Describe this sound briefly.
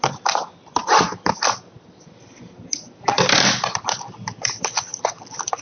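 Trading-card box packaging being torn and crinkled open: a run of short scratchy strokes.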